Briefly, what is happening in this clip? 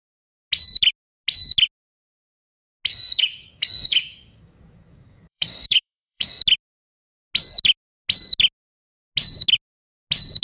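Male ashy tailorbird calling.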